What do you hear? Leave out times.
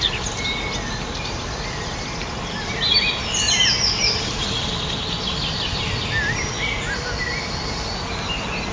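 Several songbirds singing at once.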